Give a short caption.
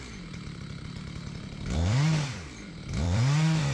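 Two-stroke chainsaw revving up and down.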